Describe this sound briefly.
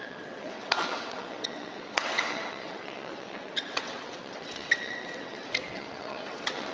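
A badminton rally.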